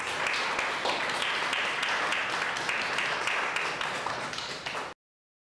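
Audience applauding, a dense run of hand claps that cuts off suddenly about five seconds in.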